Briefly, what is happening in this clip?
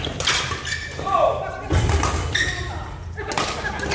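Badminton rackets striking a shuttlecock.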